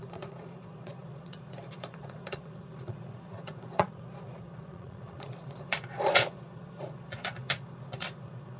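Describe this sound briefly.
A spanner and small steel fittings clicking and clinking against an aluminium individual throttle body and the workbench as it is reassembled: scattered sharp taps.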